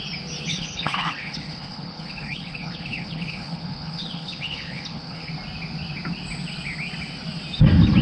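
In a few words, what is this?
chickens, propane torch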